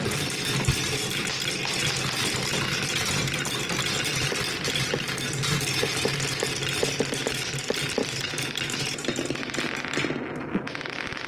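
Many small plastic balls rolling and clattering through a marble run of plastic tubes, a plastic funnel and wooden tracks: a dense, continuous rattle of clicks. Near the end it thins to fewer, separate knocks as the balls hop along a wooden wave track.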